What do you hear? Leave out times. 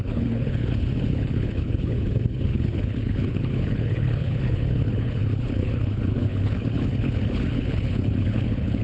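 Quad bike engine running under way, heard from the rider's seat, its revs rising and falling as the throttle changes, with the tyres churning through mud.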